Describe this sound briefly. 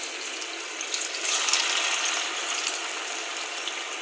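Dhoka, squares of lentil-paste cake, deep-frying in hot refined oil in a kadai.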